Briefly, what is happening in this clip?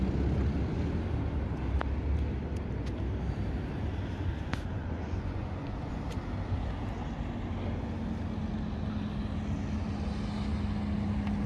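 City street traffic: the continuous noise of motor vehicles running and passing.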